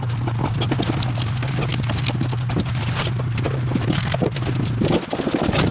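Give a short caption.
Irregular clicks, knocks and scraping of metal and plastic as spin-on oil and fuel filters are handled and swapped on a diesel truck engine.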